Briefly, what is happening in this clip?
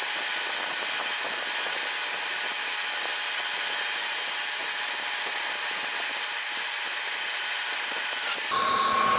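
Lodge & Shipley lathe turning a cast iron pulley while a boring bar cuts the inside of the hub, running as a steady high-pitched whine.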